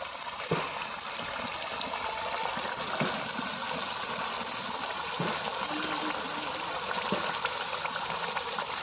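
Chicken curry gravy simmering in a kadai, bubbling steadily with many small pops and ticks throughout.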